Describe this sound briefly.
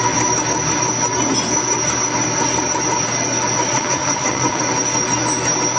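Milling machine cutting a metal shaft with a small end mill, a steady high-pitched squeal from the cutter on the metal over the machine's running noise.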